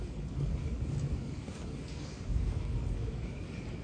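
Low, steady rumble of subway station ambience, swelling briefly a little after halfway, with people's footsteps along the passage.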